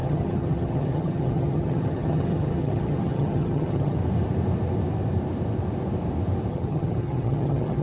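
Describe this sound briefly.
Scania R500 truck cruising at speed, heard from inside the cab: a steady low drone of engine and road rumble.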